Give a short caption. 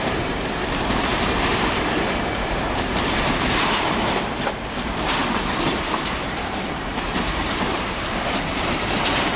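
Empty freight train of hopper wagons rolling past close by: steel wheels clattering over the rail joints over a steady rumble, with a few brief faint wheel squeals.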